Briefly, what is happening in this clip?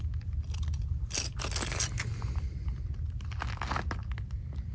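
Fingers picking up and pulling apart a brittle, weathered piece of debris: a few short bursts of crinkling, tearing and crunching as the dry material crumbles.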